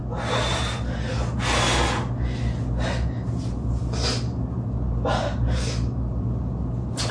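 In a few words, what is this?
breathing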